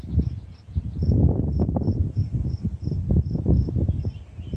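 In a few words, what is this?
cricket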